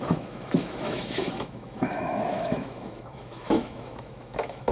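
Cardboard lid of a large model-kit box being slid off and set down: rustling and scraping of cardboard with three sharp knocks.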